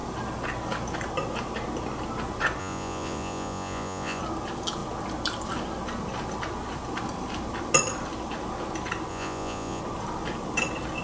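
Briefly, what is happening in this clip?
Chopsticks clicking and clinking now and then against ceramic bowls and plates while eating.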